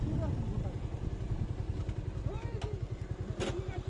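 Motorcycle engine running at low road speed, with a fast, even exhaust beat. Two short sharp clicks come about three seconds in.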